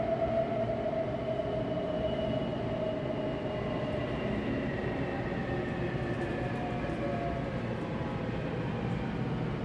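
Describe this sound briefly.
Taipei Metro C321 train's GTO-VVVF inverter and traction motors whining over the steady rumble of the car, heard from inside.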